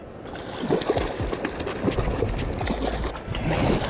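A big hooked fish thrashing at the surface beside a boat, water splashing and sloshing in short irregular bursts as it is brought to the landing net.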